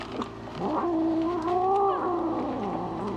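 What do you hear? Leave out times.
Domestic cat growling and yowling over its food, a warning to a dog to keep away while it eats.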